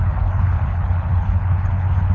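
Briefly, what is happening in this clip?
A steady low hum throughout.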